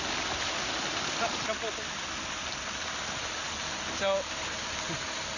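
Young farmed carp crowding at the surface to feed, splashing and churning the water in a steady, continuous spatter.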